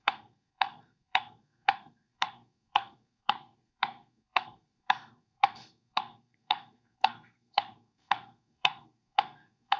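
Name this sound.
metronome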